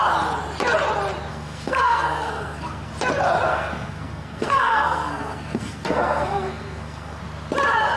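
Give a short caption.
Tennis rally on a grass court.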